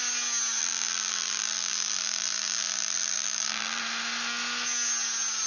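Handheld rotary tool with a small abrasive wheel running at speed against a die-cast metal toy truck cab: a steady motor whine over a hiss of grinding, shifting slightly about three and a half seconds in.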